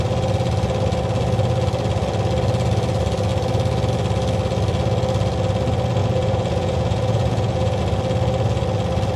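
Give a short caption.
Steady mechanical running noise from a small motor, even and unchanging.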